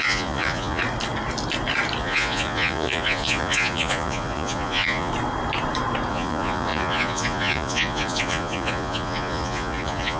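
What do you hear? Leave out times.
Poodle gnawing on a hard dog chew: scattered sharp clicks and cracks of teeth on the chew.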